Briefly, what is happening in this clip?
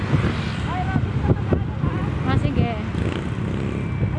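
Steady road noise from a moving motorcycle: wind rushing over the microphone together with the engine and tyres, with other traffic passing.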